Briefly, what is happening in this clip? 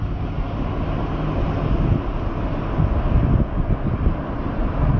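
Boeing 747-8 freighter's four GEnx-2B turbofan engines, heard as a loud, steady jet roar as the aircraft rolls down the runway after touchdown.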